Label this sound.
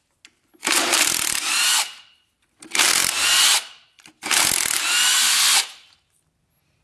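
power drill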